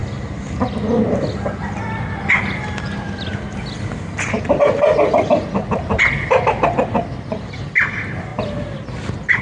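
Gamecock roosters clucking: a quick string of clucks about halfway through, then several single sharp calls spread out over the rest.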